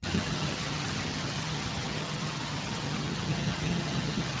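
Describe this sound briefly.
A narrowboat's engine running with a steady low hum as the boat passes on the river, under an even hiss of wind and water.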